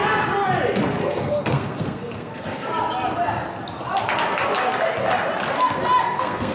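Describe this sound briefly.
Basketball being dribbled on a wooden sports-hall floor amid voices calling out, all echoing in the large hall.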